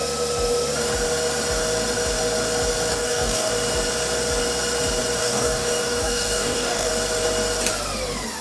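Electric bowl-lift stand mixer running at low speed as it creams butter and brown sugar, a steady motor whine. About seven and a half seconds in it is switched off with a click and the whine falls in pitch as the motor winds down, followed a couple of seconds later by a single knock.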